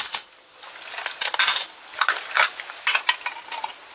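Irregular metallic clinks and clicks, a dozen or so sharp knocks: bolts, tool and metal parts handled as the seat and tank of a small motorbike are unbolted and lifted off.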